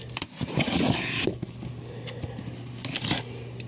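Folding knife slitting the packing tape along a cardboard box's seam: a scratchy cutting sound about a second in, with several sharp clicks and taps of the blade and box.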